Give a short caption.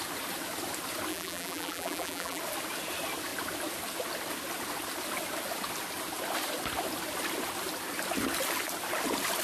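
Shallow mountain stream trickling steadily over rocks.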